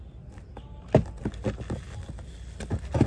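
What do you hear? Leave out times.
Potting soil and cactus roots handled in a plastic pot: soil crumbling and rustling under the fingers.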